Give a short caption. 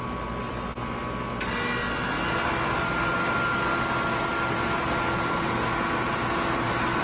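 1987 Carrier Round One (38EN) central air-conditioner condensing unit with a six-blade fan starting up: a steady mechanical hum.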